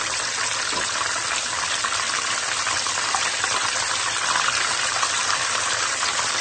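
Breaded cheddar and green-chilli bites deep-frying in hot oil: a steady, dense sizzle with fine crackling.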